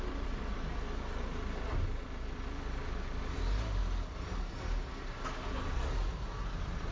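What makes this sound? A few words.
vehicle engine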